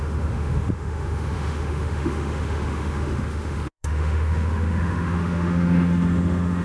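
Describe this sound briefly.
De Havilland Beaver floatplane's engine and propeller at takeoff power, a steady drone growing louder as the plane runs across the water.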